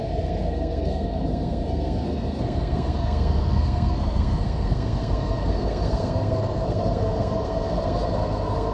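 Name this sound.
space sonification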